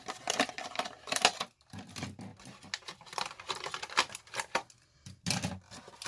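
Plastic gel pens being popped out of a moulded plastic tray and set down on a tabletop: a run of irregular clicks and clacks.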